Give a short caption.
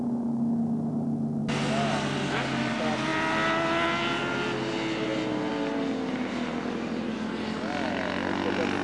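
Sportbike engines at high revs on a race track, the pitch climbing through each gear and dropping sharply at the shifts as the bikes pass, one run after another.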